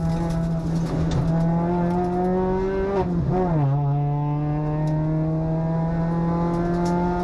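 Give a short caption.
Citroën DS3 R1 rally car's four-cylinder engine running hard at high revs, heard from inside the cabin.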